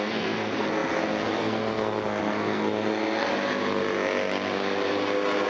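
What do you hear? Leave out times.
Engines of classic racing vehicles running on the circuit, a steady engine note whose pitch slowly rises and falls.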